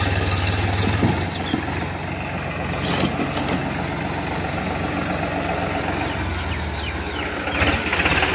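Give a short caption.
Powertrac Euro 50 tractor's three-cylinder diesel engine running steadily while the tractor drives.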